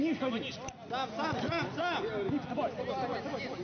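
Men's voices talking and calling over one another: speech only.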